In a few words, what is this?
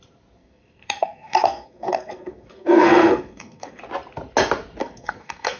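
cutlery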